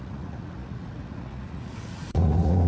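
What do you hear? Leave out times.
Rail vehicle running noise in three abruptly cut segments. First comes an even rushing noise.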